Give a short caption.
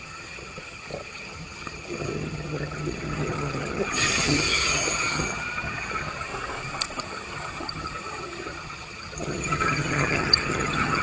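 Scuba diver breathing through a regulator underwater: each breath gives a short hiss on the inhale and a longer burst of bubbling on the exhale.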